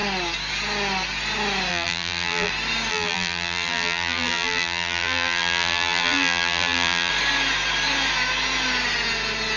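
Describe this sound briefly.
Handheld power carving tool grinding bulk wood off a carving held in a bench vise. Its whine rises and falls as the cutter loads up in the wood.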